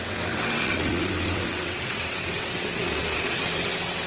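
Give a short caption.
Steady rain falling.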